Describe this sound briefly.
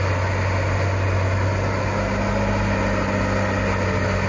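Komatsu D53P crawler bulldozer's diesel engine running with a steady low drone.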